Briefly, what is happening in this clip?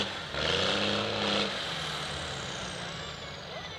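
Heavy off-road trial trucks' engines running and revving under load.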